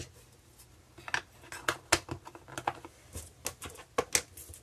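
A string of irregular sharp clicks and taps as the plastic cases of Distress Oxide ink pads are snapped shut and handled on a craft mat.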